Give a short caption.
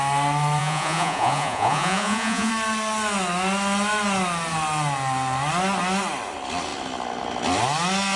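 Chainsaw cutting into a palm tree trunk, its engine pitch swinging up and down as the chain bites, easing back to a lower idle several times.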